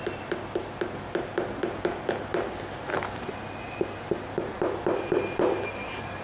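Fingertips tapping on the sole and carbon-fibre shank plate of a Nike Air Foamposite One sneaker: two runs of quick, sharp taps, about four a second, with a pause of about a second and a half between them and one last tap near the end.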